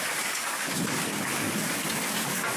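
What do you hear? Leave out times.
Heavy hail mixed with rain pounding down on grass, pavement and standing water: a dense, loud, steady hiss with many small sharp impacts of penny- and quarter-sized hailstones.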